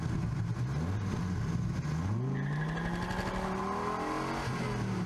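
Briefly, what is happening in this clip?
Dodge Viper V10 engine heard from inside the car, accelerating hard with its pitch climbing through the revs.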